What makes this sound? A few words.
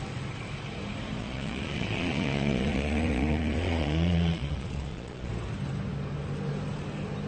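motorcycle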